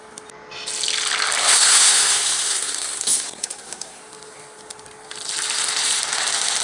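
Dried sotanghon noodles sizzling as they deep-fry in very hot oil: two loud bursts of hissing sizzle of about two seconds each, the first starting a little after half a second in and the second a few seconds later.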